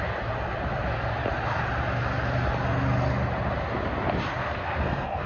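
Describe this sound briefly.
Freeway traffic noise: a steady rush of tyres and engines from cars and tractor-trailers on a multi-lane highway.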